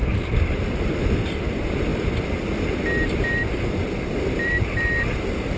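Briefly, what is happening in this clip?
Airflow buffeting the microphone of a camera on a flying paraglider, a steady low rush, with a few runs of short high beeps from the pilot's variometer.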